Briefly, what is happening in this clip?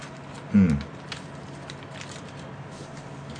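Plastic sealing film crinkling and crackling as it is peeled off a takeout food container and crumpled by hand.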